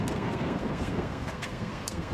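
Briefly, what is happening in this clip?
Wind buffeting the camera microphone, a steady low rumble.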